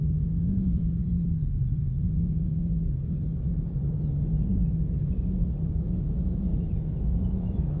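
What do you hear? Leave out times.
A four-wheel drive running along a gravel road under a steady low rumble.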